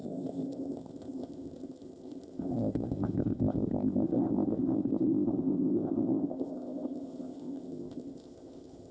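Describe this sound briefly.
Scuba diver breathing through a regulator, heard underwater.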